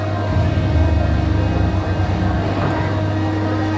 avenue de lAérodrome de, Toulouse, France - The Minotaur
The Minotaur
A moving architectural structure, the Minotaur is able to carry up to 50 people on its back for daily excursions in the Montaudran district. He gallops and rears, goes to sleep and handles objects. He incarnates life and provides a different perspective on places through his movements.
Captation : Zoom H4n
30 May 2021, 14:30